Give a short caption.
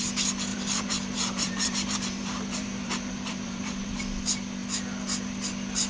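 A felt-tip marker scratching faintly across paper in many quick back-and-forth colouring strokes, over a steady low hum.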